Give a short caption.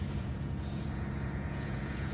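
Pressure washer running, a steady motor hum under the hiss of its high-pressure water jet spraying the top of a column. The hiss thins and returns several times as the jet moves.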